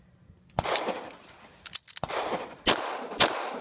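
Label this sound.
gunshot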